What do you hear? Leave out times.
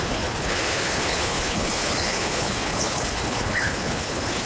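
Outdoor summer ambience: an insect trilling in a steady, fast pulse, with a few faint short bird calls scattered through.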